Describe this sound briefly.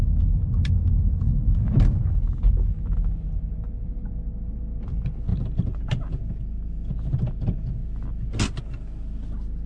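Alfa Romeo 159 running with a steady low engine and road rumble, broken by scattered sharp clicks and knocks.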